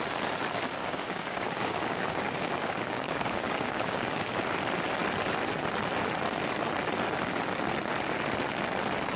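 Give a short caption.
Steady heavy rain falling, an even hiss with no break.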